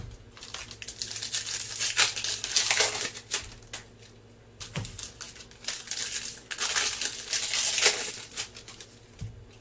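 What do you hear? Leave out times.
Foil wrappers of Panini Prizm baseball card packs being torn open and crinkled by hand, in irregular rustling bursts, with a few soft knocks.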